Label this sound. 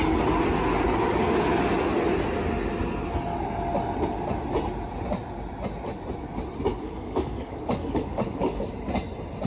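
freight train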